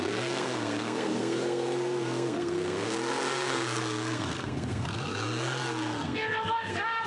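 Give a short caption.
Mud bog trucks' engines revving hard as they plow through a mud pit. The pitch drops and climbs back several times as the throttle comes off and goes back on.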